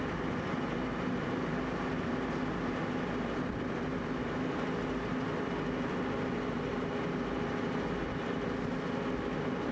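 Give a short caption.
Tour boat's engine running at steady cruising speed: a loud, even drone with a low hum held throughout.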